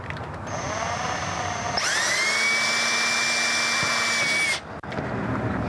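Cordless drill boring holes into the soft plastic dash panel. A short run of the motor comes about half a second in. Then it winds up to a higher steady whine for nearly three seconds and stops about four and a half seconds in.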